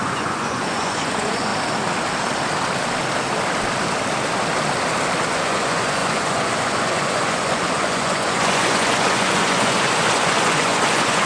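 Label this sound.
spillway water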